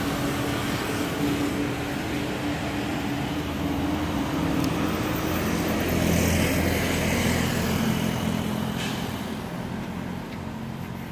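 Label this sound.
road traffic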